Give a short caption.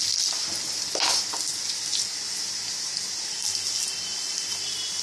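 A hand mixing thick gram-flour batter with chopped onions in a bowl: wet, crackly squishing.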